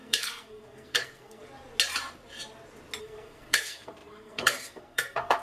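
Metal spoon scraping and clinking against the inside of a stainless steel pressure cooker as cooked rice is stirred and mixed, in about seven separate strokes at irregular intervals.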